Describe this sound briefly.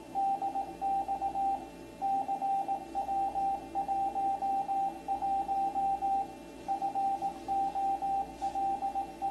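Morse code (CW) from the ARRL station W1AW coming out of a shortwave receiver: a single high tone keyed on and off in quick dots and dashes, with short pauses between words, over a low steady hum and hiss from the receiver. It is sending the bulletin header 'DX CW11 follows'.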